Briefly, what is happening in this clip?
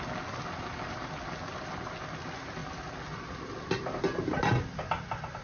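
A pot of nearly cooked rice bubbling and hissing steadily on a gas stove.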